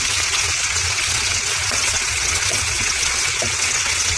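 Steady sizzle of macaroni, chicken and vegetables frying in a pan, with a few faint short clicks in the second half.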